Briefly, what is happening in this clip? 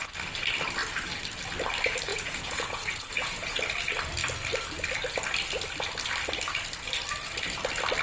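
A steady stream of water splashing into a full plastic basin, a continuous pouring hiss dotted with small irregular splashes, amid rain.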